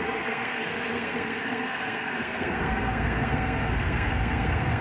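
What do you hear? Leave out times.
Power Blast 2 HP dust collector running, a steady motor hum and rush of air.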